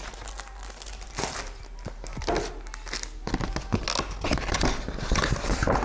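Packaging of a laptop screen protector, a cardboard sleeve and plastic film sheets, rustling and crinkling as it is handled and the sheets are pulled out. The rustling grows louder and busier in the second half.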